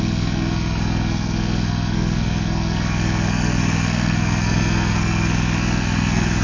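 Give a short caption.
John Deere X534 lawn tractor's engine running steadily as it drives across the turf towing a seeder. It grows gradually louder as the tractor comes closer.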